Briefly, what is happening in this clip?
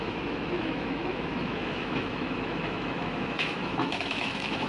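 Hyundai crawler excavator's diesel engine running steadily with a constant hum, its hydraulics working the boom against a tree.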